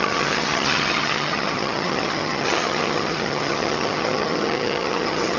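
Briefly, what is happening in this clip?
Elastic-tape dyeing and finishing machine running: a steady mechanical whir with a few held tones.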